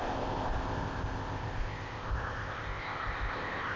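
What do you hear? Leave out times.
Road traffic passing close: engine and tyre noise of cars and a pickup truck, swelling as a vehicle goes by.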